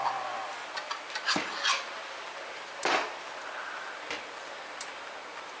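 A few sharp clicks and knocks of a cup being lifted off the metal drip tray grate of a Gaggia Classic espresso machine, the loudest knock about three seconds in; the flow of the shot dies away at the very start.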